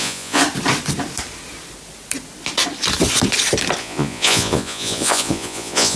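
A paperback book being opened and its pages turned: a string of short, quiet paper rustles and crackles.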